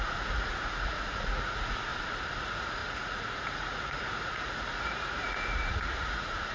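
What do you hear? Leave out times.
Steady rush of water from a FlowRider sheet-wave machine, pumped water streaming in a thin sheet up the padded ride surface.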